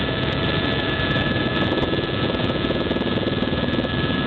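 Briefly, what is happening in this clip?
Helicopter engine and rotor noise heard from inside the cabin: a loud, steady drone with a high, steady whine on top, during the approach to land.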